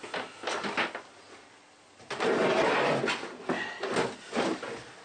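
Handling sounds as an electrical cable is pulled through and things behind a desk are shifted: light knocks and clicks, with a louder scraping rustle lasting about a second from about two seconds in.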